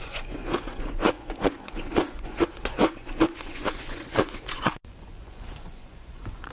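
Close-miked crunching of ice chunks being bitten and chewed, sharp crunches about three a second. They stop abruptly about five seconds in, leaving only a few faint clicks.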